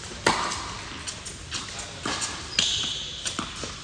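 Tennis ball hit back and forth in a rally on an indoor hard court: a loud, close racquet strike about half a second in and another near the end, with fainter distant hits and bounces between. A short high squeak sounds around three seconds in.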